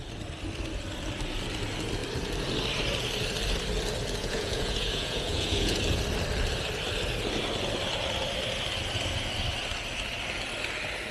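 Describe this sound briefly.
Märklin H0 model train running on the layout's track.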